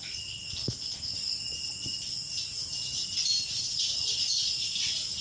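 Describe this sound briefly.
Steady high-pitched chirring of night insects at several pitches at once. Over it come a few sharp clicks.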